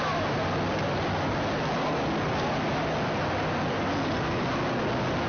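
Loud, steady din of a large, crowded exhibition hall, recorded so hot that it sounds distorted and rumbling, with no distinct event standing out.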